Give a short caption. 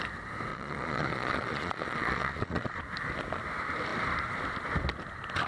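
Water rushing and spraying over a body-worn action camera as a rider slides fast down an enclosed water-slide tube.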